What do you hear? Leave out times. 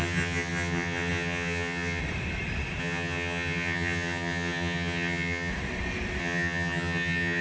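Covered hopper cars of a Norfolk Southern grain train rolling past: a steady rumble of wheels on rail. High squealing tones come and go.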